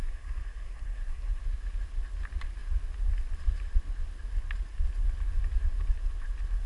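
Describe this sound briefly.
Deep, steady rumble of wind buffeting a handlebar-mounted camera and wheels rolling over a leaf-covered dirt trail on a dog-drawn rig.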